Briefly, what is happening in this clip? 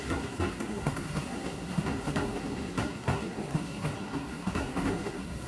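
Keihan electric commuter train running along the platform, its wheels clacking over rail joints with a continuous rumble.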